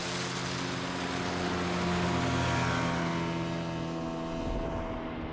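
Motorboat's outboard engine running at speed as the boat passes, a steady motor note over the rush of water, its pitch sagging slightly as it goes by.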